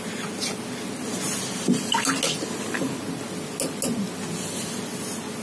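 Watercolour brush being rinsed in water: light splashes with a few sharp clicks, a cluster about two seconds in and another pair near four seconds.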